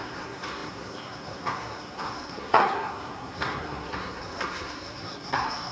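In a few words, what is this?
footsteps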